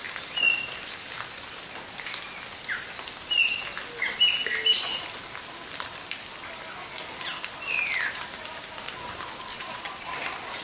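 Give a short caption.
Rain pattering and dripping.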